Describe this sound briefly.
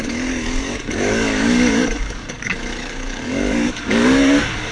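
Dirt bike engine being ridden off-road, revving up and easing off again and again as the rider works the throttle, with a few sharp knocks along the way.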